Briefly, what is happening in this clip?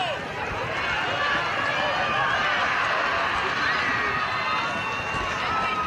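Spectators' mixed chatter and calls at a ballfield: many voices talking over one another at a low level, with no single loud event.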